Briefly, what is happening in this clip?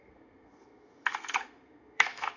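Keys of a Havit HV-KB378L mechanical keyboard being pressed.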